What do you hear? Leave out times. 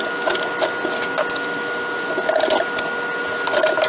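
Steel saw chain links clinking and rattling in irregular light clicks as the loose chain is fitted around a chainsaw's bar and clutch sprocket, with the odd knock of metal and plastic parts being handled.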